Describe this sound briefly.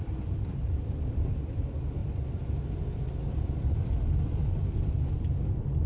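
Delivery van engine idling with a steady low hum.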